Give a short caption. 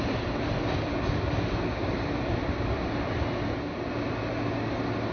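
New York City subway N train running on the elevated track, heard from on board: a steady rumble and rail noise with a low, even hum underneath.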